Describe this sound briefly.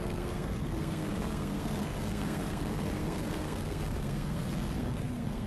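BMW E46 M3's S54 straight-six, heard from inside the cabin, at full throttle on track.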